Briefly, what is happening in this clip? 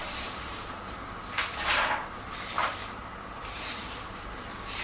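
Hair being styled.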